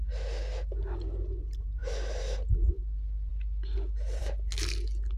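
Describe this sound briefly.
Hissing breaths drawn in and out through the mouth, a reaction to spicy sambal.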